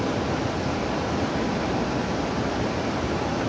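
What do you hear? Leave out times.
Small waterfall pouring over rocks into a pool: a steady, unbroken rush of falling water.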